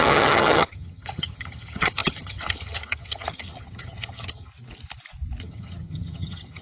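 A loud burst of noise cuts off about half a second in. Then a dog wallows in wet mud, making many small wet squelches and crackling clicks, with a faint low hum underneath.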